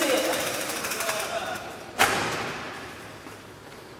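A single sharp thump against the taxi's metal body about two seconds in, ringing out briefly, after a couple of seconds of voices and a fast rattling.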